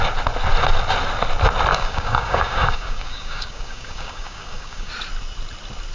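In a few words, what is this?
fish landing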